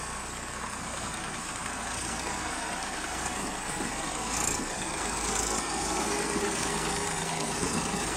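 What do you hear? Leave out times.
Massey Ferguson diesel tractor engine running steadily and loudly.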